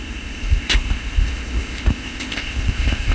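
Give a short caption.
A fishing net being hauled in by hand over the side of a boat. Several knocks and splashes sound over a steady low hum from the boat's machinery.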